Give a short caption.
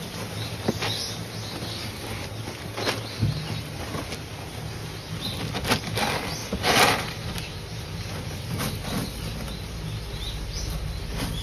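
A cat scratching and digging in pellet cat litter: scattered rustles and pellet clicks.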